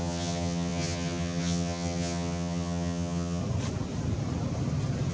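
Steady low engine rumble, like motor traffic running close by, with a few faint ticks in the first half.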